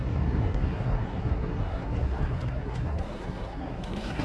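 Strong wind buffeting the microphone: a steady, noisy rumble with no words over it.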